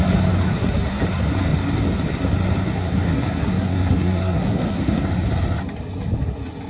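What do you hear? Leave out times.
Kubota DC-70 rice combine harvester running under load while cutting and threshing rice: a steady diesel engine note over the clatter of its harvesting machinery.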